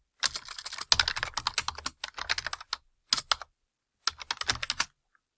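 Typing on a computer keyboard: a fast run of keystrokes, a short pause, then a second shorter run, stopping about a second before the end.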